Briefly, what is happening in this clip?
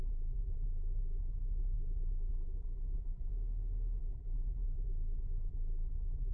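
Engine of a 1986–87 Ford Fiesta 1.1-litre hatchback idling steadily, heard from inside the cabin: an even low hum with a faint steady whine above it.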